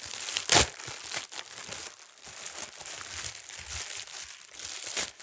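Packaging crinkling and rustling as a mailed package is unwrapped by hand, with sharp ripping sounds; the loudest comes about half a second in.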